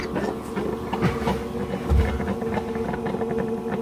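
Keurig K-Café coffee brewer running a brew cycle with descaling solution: the pump hums steadily, with faint ticking and spattering as the liquid runs into the cup.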